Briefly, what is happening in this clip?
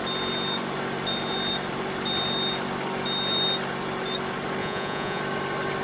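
Tractor engine running steadily at idle while its Kobashi puddling harrow folds up.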